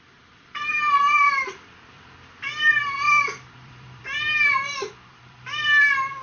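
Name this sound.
cat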